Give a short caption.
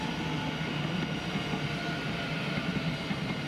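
A train approaching and passing on the line.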